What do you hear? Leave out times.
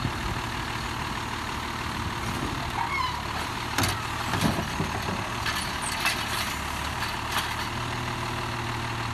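2009 Autocar Autoreach automated side-loader garbage truck at work.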